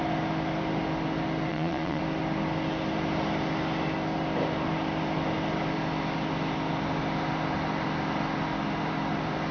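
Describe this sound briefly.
Passenger train running, heard from inside the carriage: a steady rumble of wheels on the rails with a steady low hum underneath.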